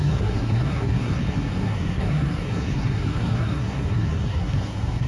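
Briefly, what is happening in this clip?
Steady street traffic: a continuous low rumble of passing vehicles on a busy city road.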